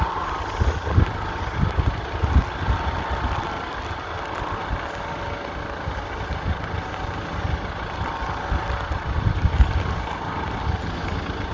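Irish Rail Class 22000 diesel multiple unit approaching in the distance, heard as a steady faint engine hum, with gusts of wind rumbling on the microphone.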